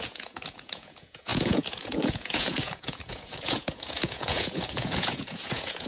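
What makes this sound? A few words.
packaging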